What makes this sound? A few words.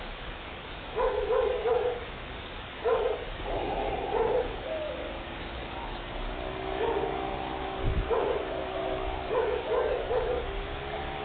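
dog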